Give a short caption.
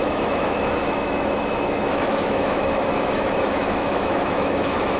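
Cabin noise inside a Heuliez GX317 LPG-fuelled city bus: its engine running with a steady hum and a thin high whine over a rumbling background.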